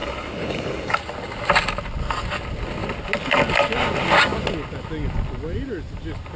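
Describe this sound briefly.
Handling noise on a hang glider's control-bar camera: irregular knocks and clicks as the glider is moved, dry grass brushing the microphone, and wind noise.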